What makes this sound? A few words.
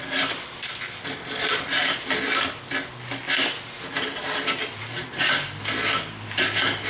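hand file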